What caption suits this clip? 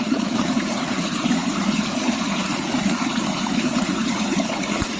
The water hits rocks when going down the hill
current, stream, waterfall